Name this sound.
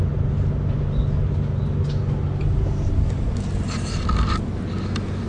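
machine hum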